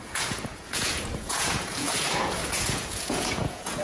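Footsteps of a person walking across a hard floor and up stone stair treads, about seven steps at an even pace.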